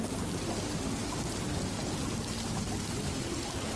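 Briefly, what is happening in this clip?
Steady rain against windows.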